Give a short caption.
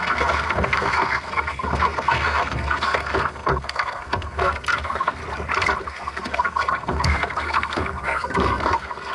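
Water splashing and gurgling against the hull of a small aqu@muse sailing dinghy moving at a slow sailing pace, a continuous irregular wash of small splashes.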